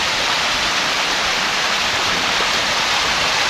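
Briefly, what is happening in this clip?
Small waterfall spilling down a steep rock face into a river: a steady rush of falling and splashing water.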